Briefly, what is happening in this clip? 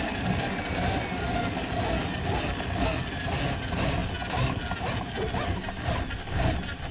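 Drill-driven drum drain auger running steadily, its cable turning in a kitchen sink drain line to clear a grease clog.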